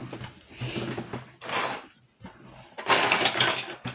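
A small clear plastic bag of metal jump rings being handled and set down, the plastic crinkling in a few short bursts.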